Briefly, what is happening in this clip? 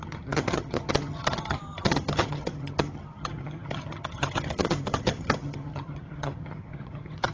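Aerial fireworks shells bursting in a dense, continuous barrage of sharp bangs and crackles, with a few crowd voices heard between them.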